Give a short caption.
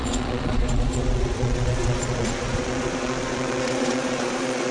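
A steady machine hum, like a fan or air-conditioning unit, with a few light clicks and knocks of small items being picked up and handled.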